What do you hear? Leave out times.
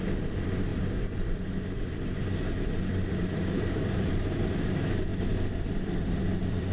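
Kubota DC-70Plus combine harvester's diesel engine running steadily at working speed as the machine cuts and threshes rice. It is a continuous low hum with a broad mechanical rush over it.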